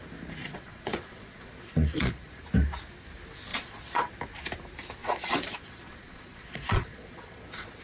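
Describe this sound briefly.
A tarot deck being shuffled by hand: soft, irregular card clicks.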